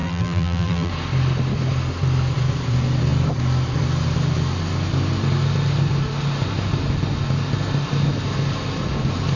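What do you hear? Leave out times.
Motorcycle engine running steadily while being ridden, heard from on board the bike.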